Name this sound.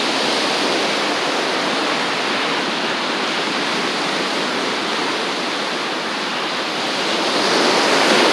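ocean surf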